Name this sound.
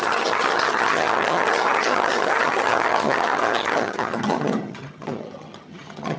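applause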